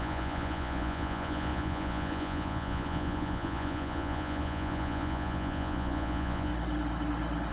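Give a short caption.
Class 222 Meridian diesel-electric multiple unit standing with its underfloor Cummins diesel engines idling steadily.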